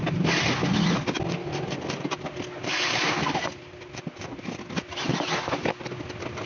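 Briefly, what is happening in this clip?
Stick (arc) welding on galvanized square steel tube.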